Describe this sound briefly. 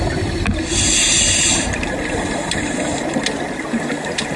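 Scuba diver's regulator breathing underwater.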